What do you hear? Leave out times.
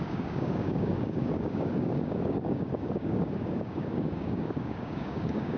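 Wind buffeting the microphone: a steady low rumble that flutters, with no clear tones.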